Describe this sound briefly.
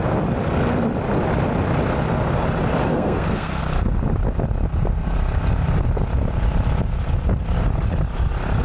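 Small motorcycle riding along at speed, its engine running under heavy wind rush on the microphone.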